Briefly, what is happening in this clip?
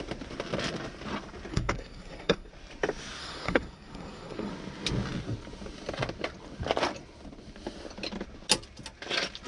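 Irregular knocks, clicks and rustling as a black leather car front seat is handled and lifted out through the door opening.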